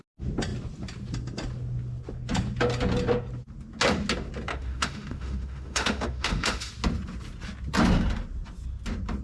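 Metal stovepipe sections knocking and clanking as they are handled and fitted together, in a string of separate knocks with the loudest about seven and a half seconds in.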